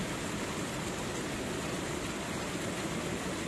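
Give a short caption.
Steady, even rushing sound of water, used as a masking track under hidden subliminal affirmations.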